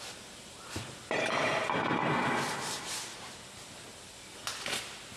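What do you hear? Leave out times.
Metal tools and parts clanking and clattering with a metallic ring.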